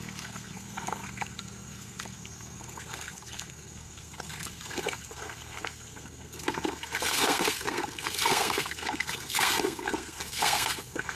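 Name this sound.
engine, water splash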